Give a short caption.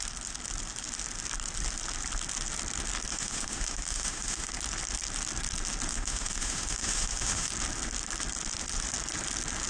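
Skiing or snowboarding at speed down a snowy slope: the edges scraping and crackling over the snow, with wind rumbling on the helmet-camera microphone.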